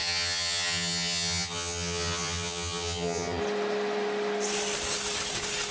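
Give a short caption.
DeWalt DCG414 cordless brushless angle grinder cutting through stock.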